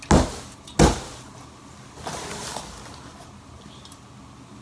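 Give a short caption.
A large corrugated cardboard box struck hard with a handheld object.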